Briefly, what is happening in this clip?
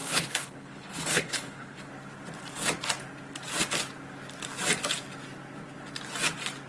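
Chef's knife slicing Napa cabbage on a wooden cutting board.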